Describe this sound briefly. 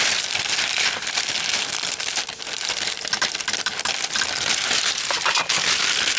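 Large sheet of 6 mil polyethylene vapor barrier crinkling and rustling as it is draped and handled.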